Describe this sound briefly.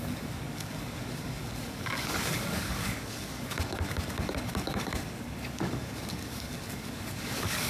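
A needle is worked over and under the taut warp threads of a kilim being reweaved. It ticks against the threads in three quick runs of clicks, and soft swishes of yarn being drawn through fall between them.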